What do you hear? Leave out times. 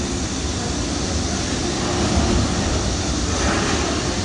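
Industrial laundry machinery running with a steady low rumble, from a CLM three-station automatic linen feeder at work.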